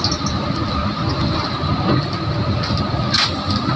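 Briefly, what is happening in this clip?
Steady engine and tyre noise of a moving car heard from inside, a low hum over a road hiss.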